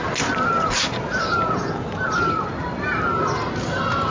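Birds calling over and over, short falling calls about every half second with fainter high chirps among them. Two sharp knocks come in the first second.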